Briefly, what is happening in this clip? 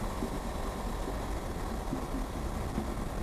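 Honda CB500X's parallel-twin engine running steadily at highway cruising speed, mixed with wind rush and road noise from riding.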